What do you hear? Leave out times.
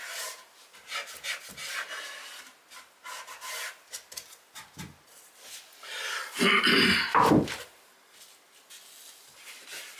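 A rag rubbing powder stain onto the edges of a wooden bracket, in irregular scrubbing strokes with short pauses. A few strokes are louder.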